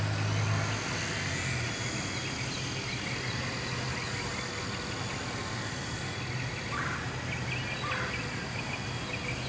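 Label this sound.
RC plane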